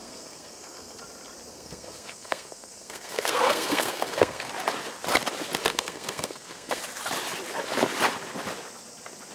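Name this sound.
pet carrier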